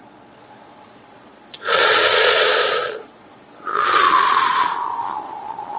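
A person's deep breathing during deep elbow pressure into the shoulder: a loud breath in about one and a half seconds in, then a long audible breath out that falls in pitch and fades.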